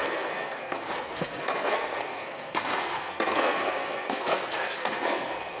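Tennis rally: balls struck with a racket and bouncing on the court, about six sharp pops roughly a second apart, over a steady background hiss inside an air-supported dome hall.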